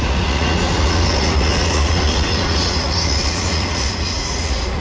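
Autorack cars of a freight train rolling past on the rails: a steady rumble of wheels on track, with a faint high whine for a couple of seconds about a second in.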